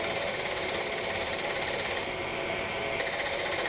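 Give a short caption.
Two CKD Nikki Denso τDISC ND140 direct drive servo motors swinging arms through rapid high-speed positioning moves: a loud, dense mechanical rattle with a steady whine.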